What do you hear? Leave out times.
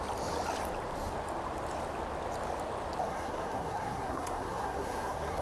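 Steady rush of a high, rain-swollen river running over gravel, with rain falling.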